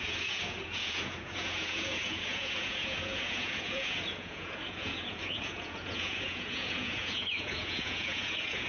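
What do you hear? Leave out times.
Black plastic bags rustling as they are opened and a raw hairy goat skin is pulled out and handled.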